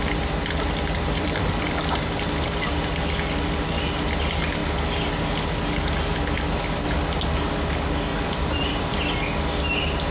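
Small drive motor of a PLC-controlled chicken waterer slowly tipping its water container, running with a steady low hum and a faint pulsing tone. Faint bird chirps near the end.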